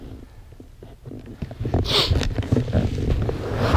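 Handling noise from a camera being moved and adjusted by hand: near silence, then from about halfway through a run of irregular bumps, rubbing and a brief scrape.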